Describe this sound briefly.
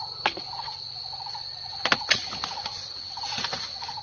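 Insects buzzing in steady high-pitched tones.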